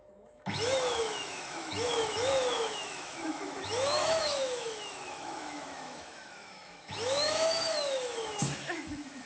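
Electric balloon pump whirring in several bursts as a balloon is held on its nozzle and inflated, the tone of each run rising briefly then slowly falling. A sharp click near the end as it stops.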